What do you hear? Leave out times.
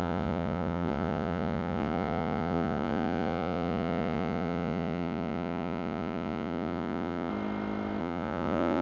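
2023 Ducati Monster SP's 937 cc L-twin engine and exhaust at speed, with wind rush.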